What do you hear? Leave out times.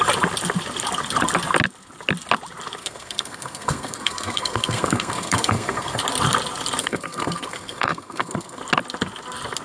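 Water sloshing and bubbling around a camera held just at or under the surface, with many scattered clicks and crackles. The sound dips suddenly and briefly a few times.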